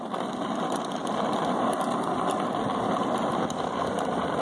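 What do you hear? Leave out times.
Small wheels of a PlasmaCar ride-on toy rolling over rough asphalt.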